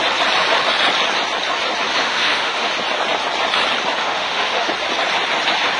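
Small boat under way: its engine running steadily under the rush of water and wind. The noise comes up sharply just as it starts.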